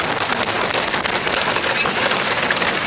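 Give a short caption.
Bobsled running down an ice track at speed: a steady, loud rush and rumble from the steel runners on the ice and the air rushing past.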